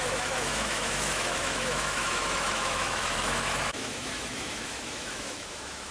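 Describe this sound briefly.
Tata bus's diesel engine running as the bus creeps slowly past at close range, a steady low engine note.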